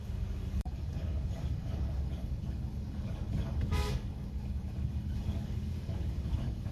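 Force Gurkha SUV's diesel engine and road noise, a steady low rumble while driving. A short horn toot comes about three and a half seconds in.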